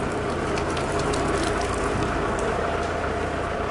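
Steady rain falling, with a patter of separate drops over an even rush.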